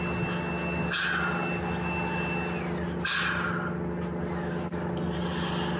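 A woman breathing out forcefully through an open mouth, two short breaths about two seconds apart, over a steady low hum. These are airway-clearance breaths from chest physiotherapy for cystic fibrosis.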